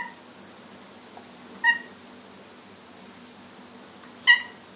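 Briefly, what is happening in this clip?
Domestic cat giving five short, high meows, the first ones rising in pitch, asking to be let out through the door.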